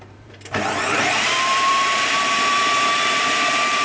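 Food processor switched on with a click about a second in, its motor whining up to speed and then running steadily as the blade blends thick muffin batter of dates, flour and eggs.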